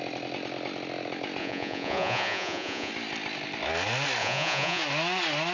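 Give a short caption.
Husqvarna 572XP two-stroke chainsaw revved up in several short bursts, each rising and falling in pitch, with lower running between them.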